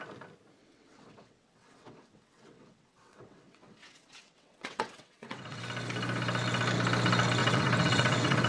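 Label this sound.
wood lathe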